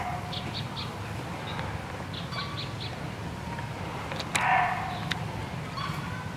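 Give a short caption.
Small birds chirping in quick runs of three or four short high notes.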